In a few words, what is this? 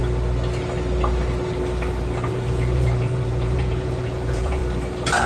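ladle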